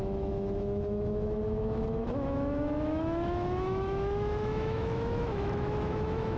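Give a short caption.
Sportbike engine under hard throttle at speed, its pitch stepping up and dropping back with each gear change, over heavy wind rush on the microphone.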